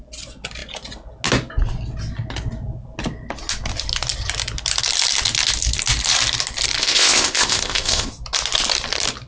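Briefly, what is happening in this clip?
Trading card pack wrappers being torn open and crinkled.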